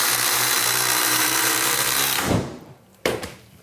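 Two cordless impact drivers, a Makita 40V XGT and a DeWalt 20V PowerStack, running together at full speed, hammering structural lag screws down into lumber. Both stop about two and a half seconds in, and a short knock follows.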